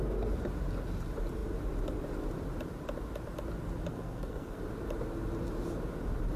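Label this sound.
car engine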